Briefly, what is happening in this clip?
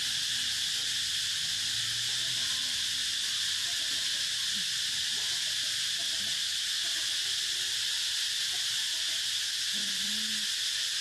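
Golden retrievers play-fighting.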